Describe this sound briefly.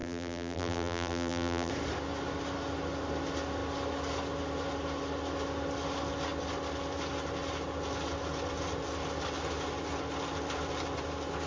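John Deere 1450 CWS combine harvester running steadily as it harvests corn with its six-row Olimac Drago corn header: a steady engine and machinery hum.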